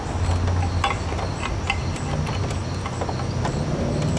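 A few faint, isolated clicks and light taps, one sharper than the rest about a second in, as a screwdriver is worked under the rubber anode cap on a CRT television's picture tube to pry it off.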